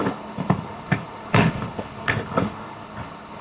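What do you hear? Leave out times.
Plastic K'nex rods and connectors clicking as they are snapped together and set down on a wooden table: scattered sharp clicks and knocks.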